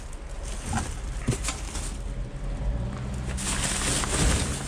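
Plastic trash bags and wrappers rustling and crinkling as a gloved hand sorts through a dumpster, with a few light clicks and louder rustling from about three and a half seconds in, over a steady low hum.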